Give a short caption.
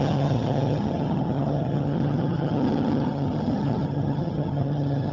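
Heavy armoured-vehicle diesel engine running steadily.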